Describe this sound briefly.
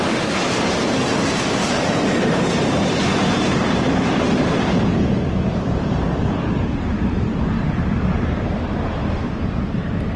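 Jet airliner engines running loud and close, with a faint whine in the hiss.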